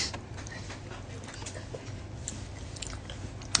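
A person chewing a mouthful of hot dog sausage, with soft wet mouth clicks, after a short breathy burst at the start. A voice begins just at the end.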